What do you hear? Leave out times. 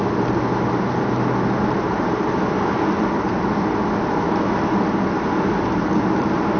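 Audi S8's 5.2-litre V10 running steadily at about 1,500 rpm at a light cruise, heard from inside the cabin as a low, even engine hum over road noise. The engine is still cold.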